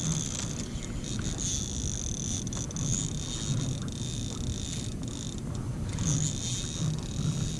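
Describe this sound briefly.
Steady low rumble of wind on the microphone over open water, with a faint high whine coming and going in stretches as a spinning reel is wound in against a hooked smooth hound shark.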